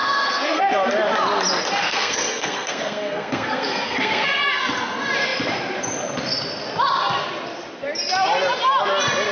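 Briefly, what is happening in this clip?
A basketball game in a gym that echoes: the ball dribbles on the hardwood floor, sneakers squeak in short high chirps, and players and spectators shout and call out all the way through.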